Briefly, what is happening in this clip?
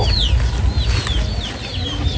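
Birds calling.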